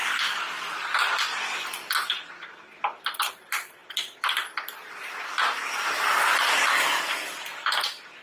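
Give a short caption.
Hand tools working on a tailgate gas strut's upper mount. A flat screwdriver prying at the strut's ball-socket end fitting makes many sharp metallic clicks and taps, some in quick runs. Several stretches of a steady rushing noise come between them.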